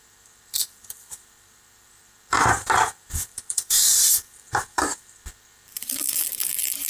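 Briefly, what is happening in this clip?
Handling noise from a small FPV drone and screwdriver on a table: a few faint ticks.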